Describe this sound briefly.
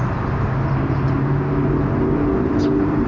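Car driving: steady engine and road noise.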